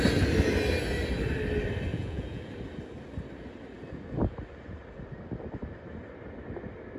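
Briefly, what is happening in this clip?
Freight train of tank cars rolling past at about 40 mph. Steel wheels clack rhythmically on the rails, with some thin high wheel squeal.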